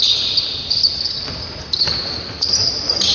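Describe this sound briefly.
Basketball shoes squeaking on the court floor in repeated short, high squeals as players move, with the basketball bouncing now and then.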